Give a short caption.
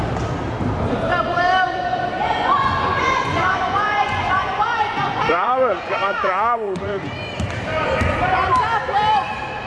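Indoor basketball game: a ball bouncing on a hardwood court amid indistinct voices echoing in a large gym.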